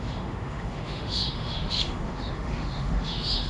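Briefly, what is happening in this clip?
Small birds chirping repeatedly in short high calls, over a low steady rumble.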